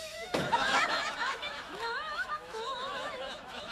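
Laughter from several people at once, breaking out suddenly about half a second in and fading toward the end.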